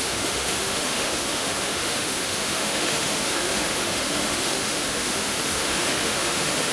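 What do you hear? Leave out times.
Heavy rain pouring steadily onto a wet concrete yard and leafy plants, a dense, even hiss without a break.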